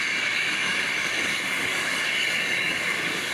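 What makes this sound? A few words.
jet engine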